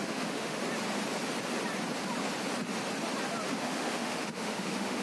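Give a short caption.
Muddy floodwater rushing in a torrent: a steady, loud rush of water that does not let up.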